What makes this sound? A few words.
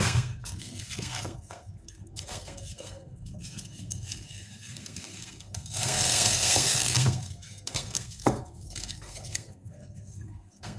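knife cutting foam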